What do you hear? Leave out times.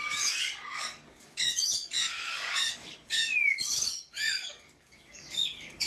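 Caged parrots, red lories among them, squawking.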